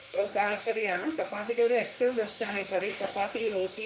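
Chopped onion frying in ghee in a nonstick wok, sizzling as a spatula stirs it, with a woman's voice talking over it throughout.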